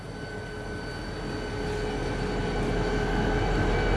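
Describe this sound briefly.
EMD SD40-2 diesel locomotive passing close at low speed.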